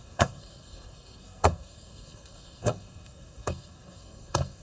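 Lotion-mixed slime being pressed and poked with the fingertips, giving five small sharp pops about a second apart.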